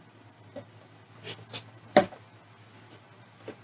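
Small clicks and taps of a yellow XT60 plug being clamped into the spring-loaded alligator clip of a helping-hands holder. The loudest is a single sharp snap about two seconds in, over a faint steady low hum.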